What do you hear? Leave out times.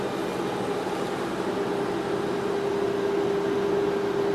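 LF 245 cryolipolysis machine running with its handpiece on low vacuum.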